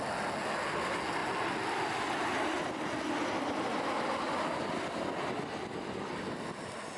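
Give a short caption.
Boeing 737 jetliner's twin jet engines on low final approach passing close overhead.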